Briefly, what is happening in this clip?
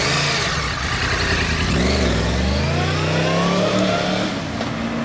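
Yamaha YZF-R1 (RN24J) crossplane inline-four motorcycle engine revving as the bike pulls away, its note climbing under acceleration.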